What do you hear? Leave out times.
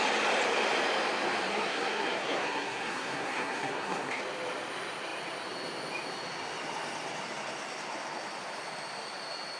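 Container freight train's flat wagons rolling past, a steady rumble that fades as the train draws away.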